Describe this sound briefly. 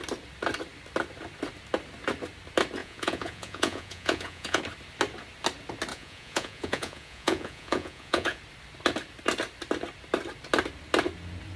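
A small screwdriver's point punching holes one after another in thin aluminium cake-pan metal.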